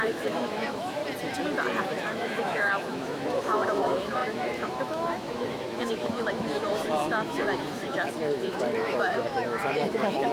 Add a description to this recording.
The Old Main Quad at SUNY New Paltz is a place where many students and the public will relax and enjoy the outdoors. This recording was taken during a student run organization function called, "Fall Fest". The recording was taken using a Snowball condenser microphone with a sock over top to cut the wind. It was edited using Garage Band on a MacBook Pro.